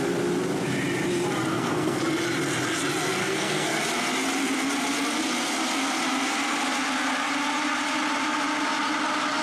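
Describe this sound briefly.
Several Legends race cars with motorcycle-derived engines running past at once, their engine pitches rising and falling over one another as they go by.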